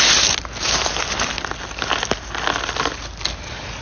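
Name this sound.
leaf litter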